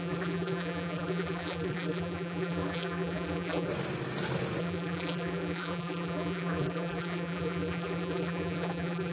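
Sweet potato slices sizzling as they deep-fry in oil in a wok, over a steady low hum. A metal spatula stirring them knocks and scrapes against the wok a few times, sharpest about three and a half seconds in.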